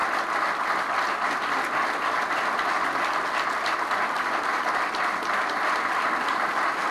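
Audience applauding steadily, a dense even clatter of many hands.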